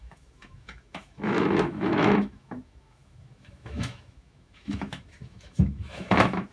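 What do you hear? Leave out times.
Handling noises at a wooden desk.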